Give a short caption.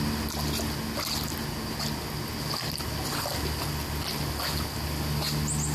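Pool water splashing and lapping in irregular sharp bursts over a steady low rumble, as a cocker spaniel swims.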